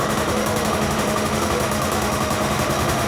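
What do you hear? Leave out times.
Polini 80cc single-cylinder two-stroke paramotor engine idling steadily with a rapid, even pulsing.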